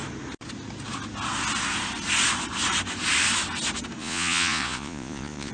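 A hand rubbing across the textured foam hood insulation pad on the underside of a Porsche 944's bonnet, in about four rubbing strokes between one and five seconds in, over a steady low background hum.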